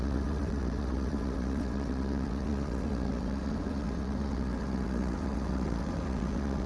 Sound effects > Vehicles
2025 06 28 Albi Pause guitare - Telescopic forklift carrying barriers - follow MKE600 vs NT5
Subject : Walking behind a telescopic fork life carrying barriers. Date YMD : 2025 June 28 Location : Albi Pratesgraussales 81000 Tarn Occitanie France. Hardware : Tascam FR-AV2 MKE600 on left channel, Rode NT5 on right channel. Weather : Sunny and very hot (38°c during the day) 40% humidity, little to no wind.
Outdoor, Tascam, France, june, forklift, motor, NT5, shotgun-mic, Occitanie, handler, barriers, 81000, Tarn, hypercadrioid, construction, MKE600, telescopic, FR-AV2, Rode, Sennheiser, pause-guitare, Albi, telescopic-handler, 2025